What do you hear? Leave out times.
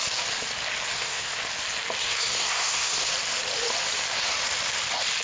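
Sausages, bacon and halved tomatoes frying in a large steel pan over a wood fire: a steady hissing sizzle.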